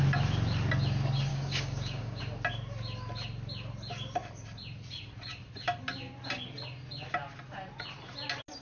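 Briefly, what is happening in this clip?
Light metal clinks of hand tools and parts, with chickens clucking.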